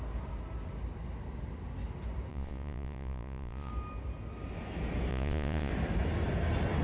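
A New York City subway train runs through the underground station. A steady low rumble grows much louder from about four seconds in as the train approaches the platform.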